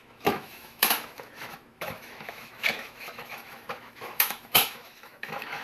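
Cardboard box flaps being pulled open and handled by hand: a scattered series of short cardboard scrapes and knocks.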